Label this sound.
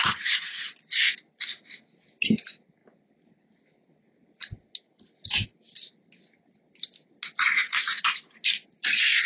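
paper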